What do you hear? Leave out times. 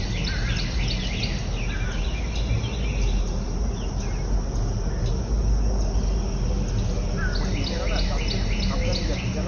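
Insects calling in forest undergrowth: a steady high-pitched whine.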